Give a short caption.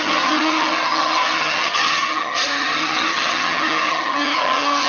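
A BMW 3 Series coupe spinning donuts.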